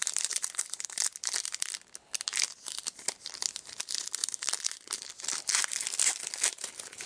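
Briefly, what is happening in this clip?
Foil wrapper of a hockey card pack crinkling as it is handled and torn open.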